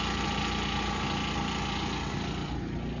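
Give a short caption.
Predator 6500 generator's single-cylinder engine running steadily at an even pitch, enclosed in a shed lined with sound deadening, which makes it a lot quieter.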